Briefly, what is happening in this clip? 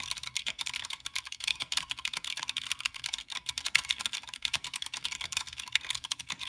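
Fast, continuous typing on a Pok3r 60% mechanical keyboard with Cherry MX Clear tactile switches, GMK keycaps, a steel plate and an acrylic case: a dense stream of keystroke clacks with a few brief gaps.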